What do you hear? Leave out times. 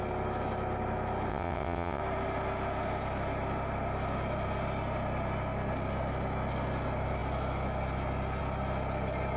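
Live experimental trio of electric guitar, alto saxophone and drums playing a loud, dense, steady wall of distorted, droning noise, with a sustained low hum underneath and no clear drum hits.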